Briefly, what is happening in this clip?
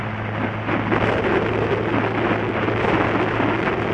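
Wind rushing over the microphone of a camera on a moving motorcycle, with the engine's steady low drone underneath.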